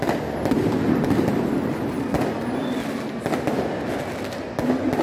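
Aerial fireworks going off: a string of sharp bangs and crackles at irregular intervals, over a steady background din.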